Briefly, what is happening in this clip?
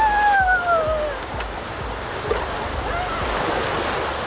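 Small Mediterranean surf waves washing over the sand at the water's edge, a steady rushing.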